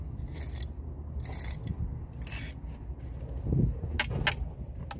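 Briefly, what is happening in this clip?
Steel brick jointer drawn along fresh mortar joints.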